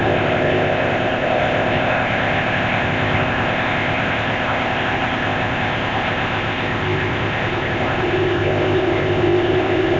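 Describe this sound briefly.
Car engine running steadily while driving at cruising speed, with tyre and road noise, heard from inside the cabin. The drone holds a steady hum, its pitch shifting slightly now and then.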